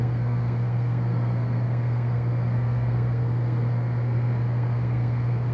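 A steady low-pitched hum with an even hiss beneath it, unchanging throughout.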